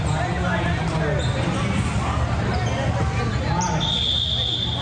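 Crowd voices chattering and calling with a volleyball thudding as it is hit and bounced. About four seconds in, a single steady high whistle blast lasts about a second and a half: a referee's whistle.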